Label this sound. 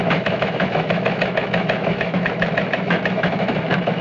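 engine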